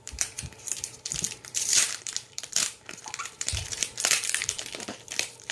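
Foil wrapper of a Pokémon trading card booster pack being torn open and crinkled by hand: a run of irregular crackling rustles, louder and denser from about half a second in.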